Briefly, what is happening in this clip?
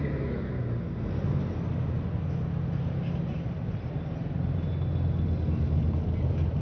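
Road traffic at close range.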